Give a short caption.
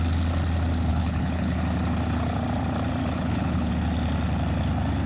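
Engine of an ultralight replica Caudron G.III biplane idling steadily at a constant pitch.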